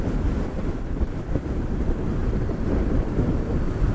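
Wind rushing over the microphone of a motorcycle rider at highway speed: a steady, loud low rumble with no clear engine note.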